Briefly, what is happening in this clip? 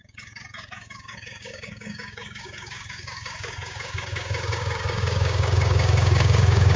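Isuzu 4JJ1-TC four-cylinder turbodiesel engine idling steadily, running again after its shorted wiring harness was repaired.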